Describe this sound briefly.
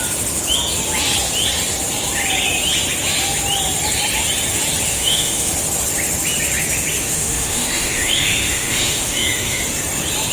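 Forest ambience: a steady high insect drone under many short bird chirps and calls.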